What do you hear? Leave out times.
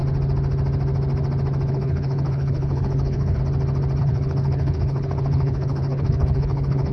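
Small helicopter's engine and rotor running steadily on the ground, heard from inside the cabin: a loud, even, low drone.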